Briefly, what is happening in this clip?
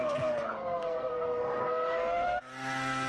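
Renault R25 Formula 1 car's 3.0-litre V10 at full racing revs.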